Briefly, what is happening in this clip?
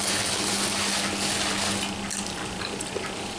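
A person chewing grilled squid and handling it at the plate.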